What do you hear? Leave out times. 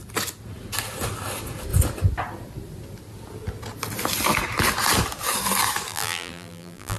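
Hands working glossy white slime: many short, sticky clicks and crackles as the slime is pressed, peeled, stretched and folded, coming in busier clusters now and then.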